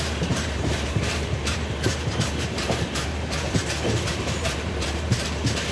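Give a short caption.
LHB passenger coach running along the track: a steady low rumble of wheels on rail with a dense, irregular rattle of clicks.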